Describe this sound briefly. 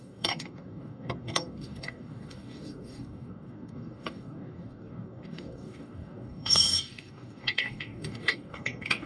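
Scattered metal clinks and clicks of a wrench and hand tools as an oxygen sensor is fitted back into a motorcycle exhaust pipe.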